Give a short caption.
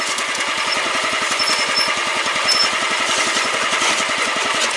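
Small gasoline engine of a frame-mounted power ice auger running steadily as it drills a hole through lake ice.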